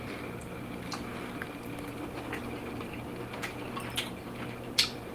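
Scattered faint clicks and taps of eating a steamed lobster tail with butter at the table: shell, utensil and plate contact over a steady low room hum, the sharpest tap about five seconds in.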